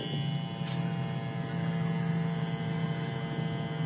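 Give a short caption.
Steady motor drone with the hiss of a compressed-air paint spray gun in use.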